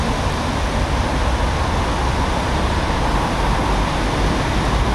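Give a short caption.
Steady road traffic noise with buses passing, carrying a heavy low rumble throughout.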